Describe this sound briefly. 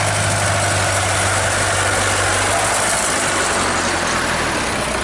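Old tractor's engine running steadily at low revs as it pulls a loaded passenger trailer, with a deep even hum under a broad hiss.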